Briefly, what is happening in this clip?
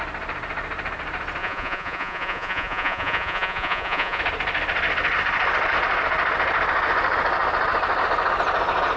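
Streamlined NSW C38 class 4-6-2 steam locomotive 3801 working hard at the head of a passenger train, its rapid exhaust beats growing steadily louder as it approaches and passes close by.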